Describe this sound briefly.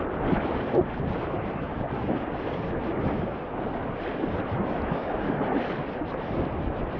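Whitewater river rapids rushing in a steady noise.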